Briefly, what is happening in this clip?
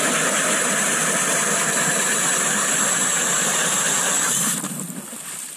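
DeWalt 20V XR brushless cordless drill spinning an Eskimo 8-inch auger through lake ice.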